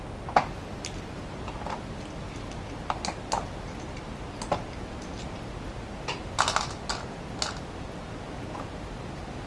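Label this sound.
metal panel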